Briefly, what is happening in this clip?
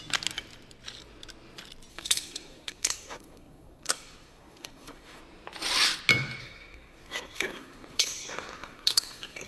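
Thin steel plates clinking and sliding against each other as they are stacked and squared by hand into a billet for Damascus steel, in scattered light clinks.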